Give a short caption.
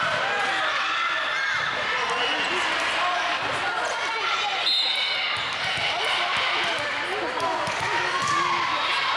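Volleyball being bumped, set and bouncing on a hardwood gym floor in a string of sharp thuds, under steady overlapping chatter of many girls' voices.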